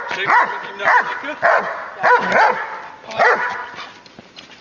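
Large white shepherd-type dog barking repeatedly at a protection-training helper, about seven loud barks that stop about three and a half seconds in.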